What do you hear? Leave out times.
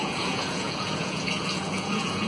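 White flour-like powder poured from a packet onto raw fish in a steel bowl: a soft, steady pouring hiss, with a steady low hum under it.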